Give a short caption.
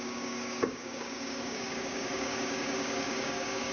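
Hyundai HIT-15S CNC turning center running, with a steady hum and strong hiss.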